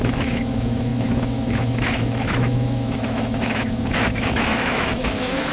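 The six electric motors and propellers of a DJI Flamewheel F550 hexacopter in flight, heard from the GoPro mounted on its frame. They make a steady hum of several tones at once, with short swells of hiss about once a second.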